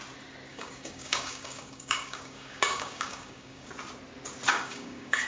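Metal spoon stirring and scraping through whole star gooseberries coated in spice powders in a stainless steel bowl. There are irregular clinks of spoon on steel, about half a dozen spread through, with softer scraping between.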